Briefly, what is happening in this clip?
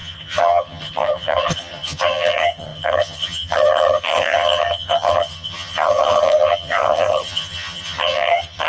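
Pack of hunting beagles baying on a rabbit's trail, the voice of hounds running a scent. Short barks come in quick runs.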